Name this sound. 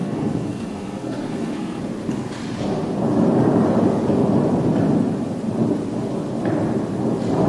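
film soundtrack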